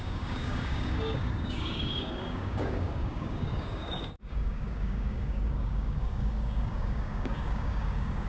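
Busy road traffic heard from inside a moving car: a steady low rumble of engine and tyres, with a short horn toot about one and a half seconds in. Near the middle the sound drops out for an instant.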